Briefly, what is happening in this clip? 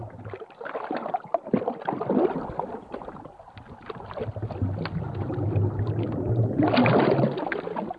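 Water splashing, sloshing and gurgling in irregular surges as an otter swims and hunts in shallow water.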